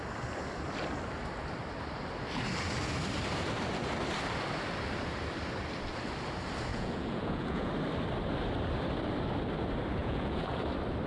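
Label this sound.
ocean waves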